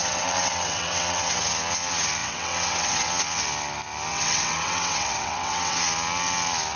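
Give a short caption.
Backpack two-stroke brush cutter running at high revs while cutting tall grass, its engine note wavering up and down continuously as the blade swings through the growth and takes the load.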